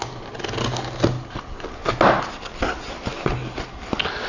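Folding knife slicing and scraping through packing tape on a cardboard box, with the tape tearing and the cardboard rustling, and one sharp crack about two seconds in.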